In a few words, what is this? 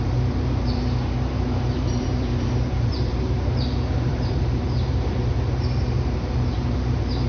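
diesel train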